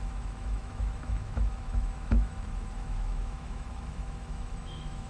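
A few dull knocks and bumps, the loudest about two and a half seconds in, over a steady electrical hum and hiss.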